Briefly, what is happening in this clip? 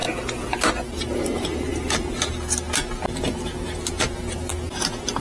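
Irregular sharp plastic clicks and taps of aftermarket gauge pods and their wiring being handled and fitted by hand.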